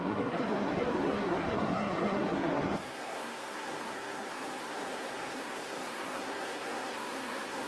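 Steady rush of water from an underground river inside a cave. About three seconds in the sound cuts abruptly to a thinner, quieter hiss.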